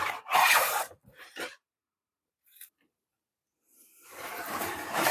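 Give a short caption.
Hand bench plane taking shavings off a wooden board face: about five rasping push strokes.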